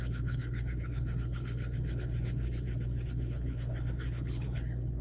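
Manual toothbrush scrubbing teeth in rapid back-and-forth strokes, stopping about five seconds in, over a steady low hum.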